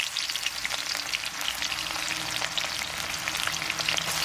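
Sliced onions frying in hot white cooking oil in a kadai, sizzling as beresta (crisp fried onions for biryani): a steady hiss full of rapid small pops.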